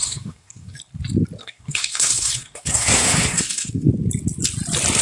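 Small waves lapping and washing over a pebble lakeshore in irregular surges, the fullest about three seconds in.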